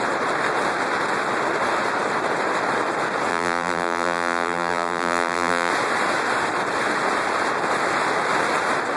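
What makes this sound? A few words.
motorcycle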